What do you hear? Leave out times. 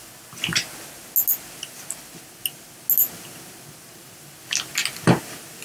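Scattered light clicks and taps at irregular intervals.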